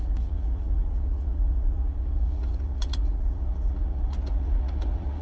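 Newly replaced HVAC blower fan of a 2012 Toyota Prius V running steadily behind the dashboard, air rushing out of the vents with no rumbling from the motor. A steady low hum sits underneath, with a few light clicks.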